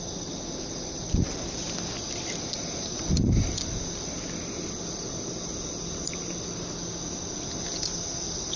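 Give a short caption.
A steady high-pitched insect chorus.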